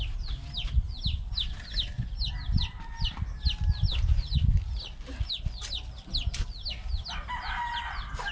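Backyard chickens: a steady run of short, high, falling peeps, about two or three a second, with a longer, lower chicken call about seven and a half seconds in. Low thumps and rumble underneath, loudest about four and a half seconds in.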